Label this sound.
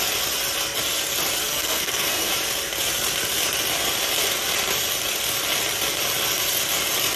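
welder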